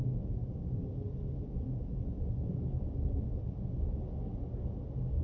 Puerto Percy, Primavera, Magallanes y la Antártica Chilena, Chile - storm log - puerto percy pier pipe drone
Puerto Percy, abandoned pier, rusty handrail inside pipe, wind SW 20km/h, ZOOM F!, XYH-6 cap
Campamento Puerto Percy, build by the oil company ENAP in 1950, abandoned in 2011. (Within the last two years the history substance was shrinking. Wild building material extraction destroyed the place dramatically.)
Región de Magallanes y de la Antártica Chilena, Chile